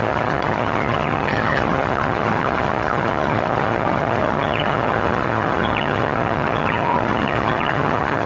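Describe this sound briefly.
Steady outdoor background noise with short, high chirps from small birds scattered throughout.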